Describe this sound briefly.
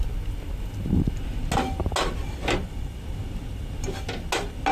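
Kitchen utensils and cookware being handled: scraping, tapping and clinking of dishes and pans.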